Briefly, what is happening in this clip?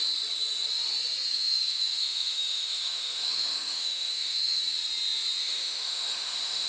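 Syma X5C toy quadcopter's four small motors and propellers whining steadily, the pitch wavering as the throttle shifts.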